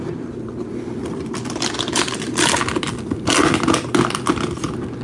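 Foil wrapper of a basketball trading-card pack being torn open and crinkled by hand, in several short crackling bursts, the loudest about two-thirds of the way through.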